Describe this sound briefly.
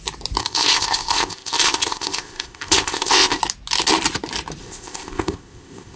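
A foil trading-card pack wrapper being torn open and crinkled by hand, in a series of irregular rips and crackles.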